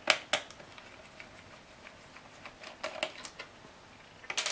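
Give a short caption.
Scattered light clicks and taps of small laptop screws and a precision screwdriver handled against a laptop's plastic base.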